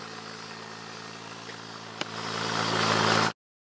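An engine running steadily with an even hum; about two seconds in there is a single click, after which a rushing noise swells louder for a second or so until the sound cuts off suddenly.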